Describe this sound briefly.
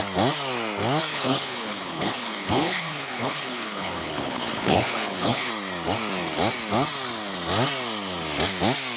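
Stihl 046 two-stroke chainsaw revved in short bursts over and over.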